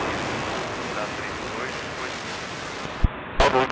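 Steady, fading roar of a departing Boeing 747 freighter's jet engines as it climbs away. Near the end, a click and then air traffic control radio speech cut in loudly.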